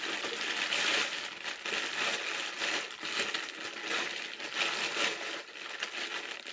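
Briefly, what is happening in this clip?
Thin plastic carrier bag rustling and crinkling as boots are pushed into it and the bag is gathered and flattened by hand.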